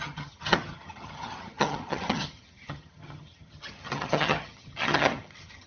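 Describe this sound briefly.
Plastic trim and the rubber trunk-opening weatherstrip of a Tesla Model S being pried and pulled off by hand: irregular scraping, rustling and knocking.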